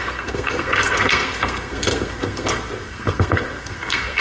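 Scattered small clicks and taps of a socket and metal parts as a nut is worked off a Wi-Fi camera's mount, irregular rather than a steady ratchet rhythm, with the sharpest click right at the start.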